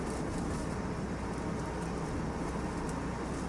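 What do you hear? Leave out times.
A car cruising at a steady speed: continuous engine and tyre-on-road noise, heard from inside the cabin.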